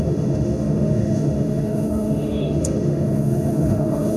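Steady low mechanical hum with a faint constant tone over it, even throughout.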